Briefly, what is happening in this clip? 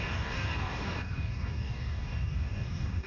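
Boeing 747 jet engine relighting and spooling up after an ash-induced flameout: a rising whine over a steady deep rumble.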